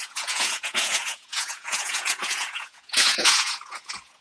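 Aluminium foil crinkling and crackling in irregular bursts as it is pressed and tucked over a roasting dish, loudest a little after three seconds in.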